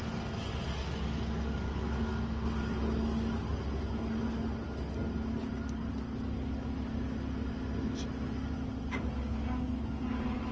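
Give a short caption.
Flatbed tow truck's engine idling steadily, a low even hum with one constant tone.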